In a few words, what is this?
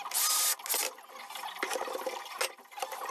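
cordless drill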